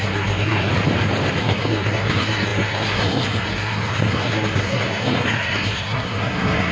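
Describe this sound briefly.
Passenger train coach running along the track, heard from its open doorway: a steady, loud rumble and rattle of the wheels on the rails.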